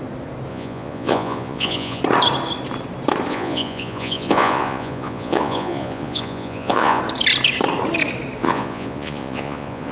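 Tennis rally on a hard court: sharp racket strikes on the ball and ball bounces, about one a second, starting with the serve and stopping about eight and a half seconds in when the point ends.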